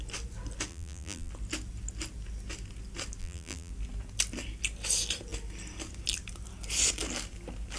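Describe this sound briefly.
Close-miked eating sounds: chewing and crunching a mouthful of pani puri.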